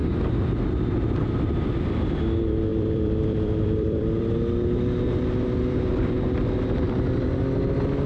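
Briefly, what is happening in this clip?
Engine of a vehicle running hard around a race track.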